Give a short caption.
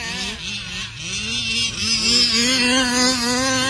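Two-stroke gasoline engines of large-scale RC cars running hard, their pitch wavering and sweeping up and down as the throttle is worked.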